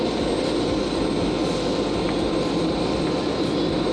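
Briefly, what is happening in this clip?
Steady turbine whine of an HH-60G Pave Hawk helicopter running on the ground during start-up, with its rotors beginning to turn.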